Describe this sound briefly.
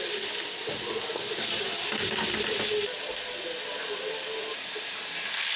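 Chopped onion frying in butter in a nonstick pan, sizzling with a loud hiss and stirred with a wooden spatula that gives small scraping clicks.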